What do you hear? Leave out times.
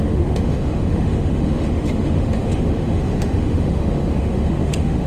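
Car engine idling, a steady low rumble heard inside the parked car's cabin.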